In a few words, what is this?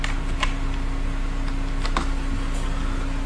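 computer mouse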